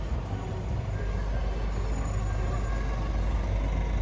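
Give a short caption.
Red articulated city buses running close by on a wet street, over a steady low traffic rumble.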